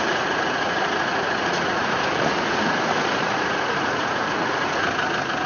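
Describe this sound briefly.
Minibus engine idling steadily, with a few light knocks.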